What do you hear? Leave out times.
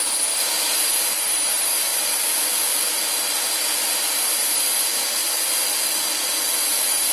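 Vacuum cleaner motor switched on and off: a short burst that winds down with a falling whine.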